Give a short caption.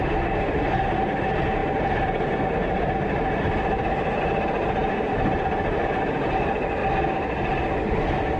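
Fishing boat's engine and geared deck winch running steadily as they haul in the net rope, with a constant whining tone over the engine's rumble.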